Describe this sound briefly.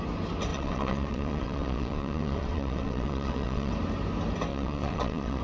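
Diesel engines of backhoe loaders running steadily under digging and loading work, a constant low rumble with a few faint knocks from the buckets and booms.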